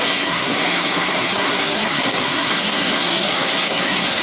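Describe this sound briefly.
Engine of heavy demolition machinery running steadily, with a few short sharp knocks.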